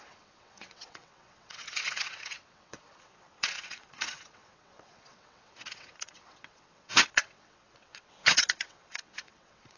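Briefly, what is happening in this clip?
Hiking boots stomping and trampling toy model cars on concrete: irregular sharp cracks and thuds as the models break, with a few longer crunching grinds.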